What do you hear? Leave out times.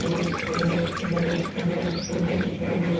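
Hands sloshing and squeezing raw chicken pieces in a steel pot of water, with splashes and drips as the pieces are lifted out onto a steel plate. A steady low hum runs underneath.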